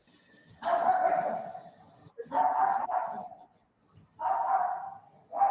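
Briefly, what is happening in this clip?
A dog barking repeatedly over a video-call microphone.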